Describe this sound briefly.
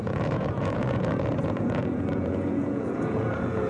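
Distant fireworks crackling.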